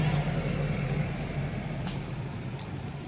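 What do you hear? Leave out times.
A steady low motor rumble, like an engine running nearby.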